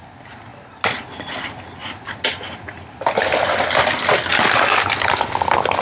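Cardboard fruit-bar box rustling and crinkling as it is picked up and handled, after a couple of sharp clicks.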